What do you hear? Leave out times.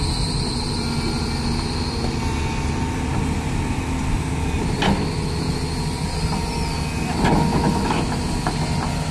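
Doosan crawler excavator's diesel engine running steadily, with a few sharp knocks.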